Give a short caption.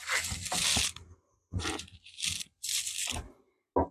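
Wood being worked by hand: several rasping strokes, one long and three short.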